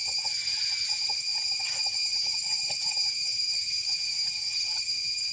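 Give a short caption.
Steady high-pitched drone of forest insects, holding several even tones without a break.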